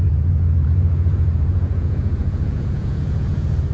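Steady low engine drone of the 1959 Black Ball ferry Coho, heard from its open deck, under a light hiss of wind and water.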